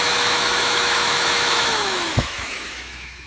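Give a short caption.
Power drill boring a hole with a 1-inch spade bit through a scooter's plastic leg-shield panel.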